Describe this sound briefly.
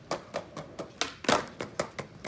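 Skateboard rolling across a concrete paver patio, its wheels clacking over the joints between the slabs in quick runs of sharp clicks. There are four such passes with quieter gaps between them.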